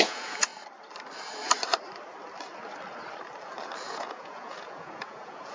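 Steady, even outdoor city background noise, with a few sharp clicks in the first two seconds.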